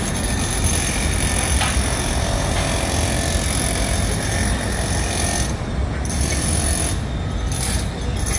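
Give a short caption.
Outdoor city ambience: a steady low rumble of traffic.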